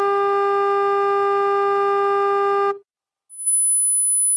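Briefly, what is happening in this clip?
Sine-wave test tones from a function generator played through a Lepy LP-2020A mini amplifier (Yamaha YDA138 chip) and its speaker.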